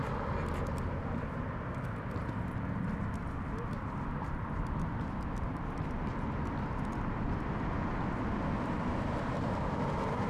Canyon Park, Boulder, CO, USA - Roadside Chillin